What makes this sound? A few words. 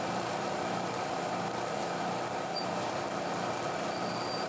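milling machine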